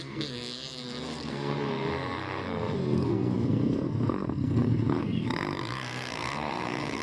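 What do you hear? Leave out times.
Pit bikes' small single-cylinder engines racing on a dirt track, revving up and down over and over as the riders accelerate and ease off through the corners.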